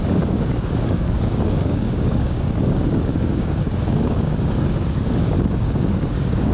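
Steady low rumble and hiss of a car driving on a wet road, with wind noise on the microphone.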